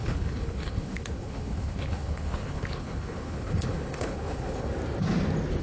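A cat chewing food, with small faint clicks and a short louder noise about four and a half seconds in.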